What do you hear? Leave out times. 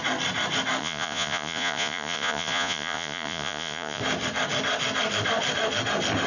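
Tajima Japanese pull saw cutting through a thin plywood panel with quick, even strokes.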